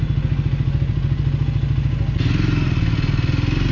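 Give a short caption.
Triumph Scrambler 400X's single-cylinder engine running steadily under way, with wind and road noise.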